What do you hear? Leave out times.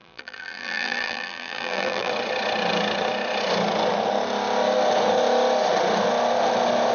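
Parting tool cutting into a spinning wooden chair-leg blank on a lathe, sizing the spindle down to diameter with a Galbert caliper riding on the cut.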